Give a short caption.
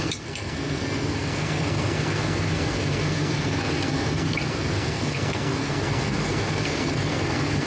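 A machine drones steadily under a loud, even hiss.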